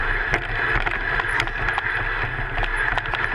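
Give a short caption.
Downhill mountain bike riding over a rocky dirt trail, heard from a camera on the front fork: continuous rattling and clatter of the bike over stones and roots, with a steady rush of tyre noise.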